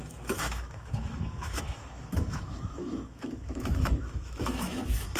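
Footsteps on dirt and scattered knocks and rustles of someone handling a phone while climbing down from a backhoe cab and walking alongside it, over a low rumble.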